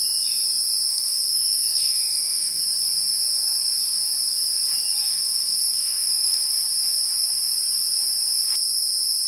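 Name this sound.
insects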